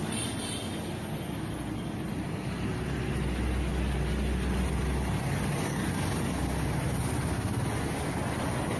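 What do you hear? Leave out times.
Busy city road traffic: motor scooters and cars passing steadily.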